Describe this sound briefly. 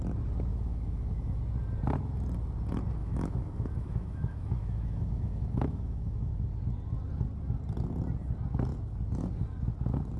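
Harley-Davidson Road Glide V-twin with a Stage II build (S&S 475 cam, Reinhart headers and 4-inch slip-on mufflers) running at low riding speed, a steady deep exhaust note with a few short sharp cracks scattered through it.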